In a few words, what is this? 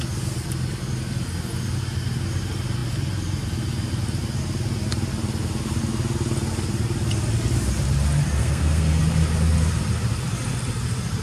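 vehicle engine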